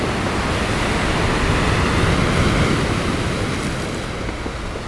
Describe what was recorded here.
Sound of the waves, Binaural recordings, Zoom H4n+ Soundman OKM II + Rode NT4